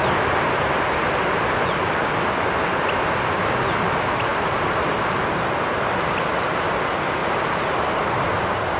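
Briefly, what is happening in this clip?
A steady rushing outdoor background noise that holds an even level throughout.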